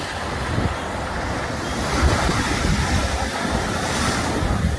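Ocean surf breaking and washing around pier pilings, with wind gusting on the microphone. A wave crashes and splashes against a piling in the second half.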